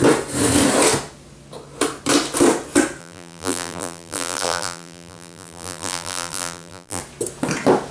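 Cardboard shipping box being slit open with a blade and its flaps pulled back: irregular scrapes, tape tearing and cardboard rustles.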